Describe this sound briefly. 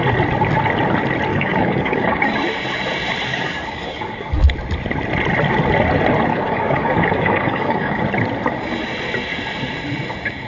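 Underwater noise heard through a camera housing: a scuba diver's regulator breathing.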